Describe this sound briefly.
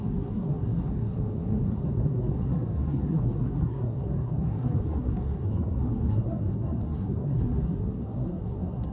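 Steady low road rumble inside a moving car's cabin: tyres rolling on a snow-covered road, with the engine under it.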